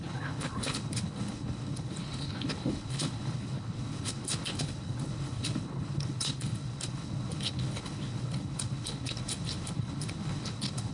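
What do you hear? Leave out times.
A small knife scraping the scales off a raw fish on a wooden chopping board: quick, irregular scrapes and ticks with an occasional knock of the blade on the board.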